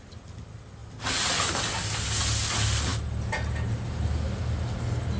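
A loud hiss about two seconds long sets in about half a second in and cuts off. A motor vehicle's low engine rumble starts with it and carries on steadily.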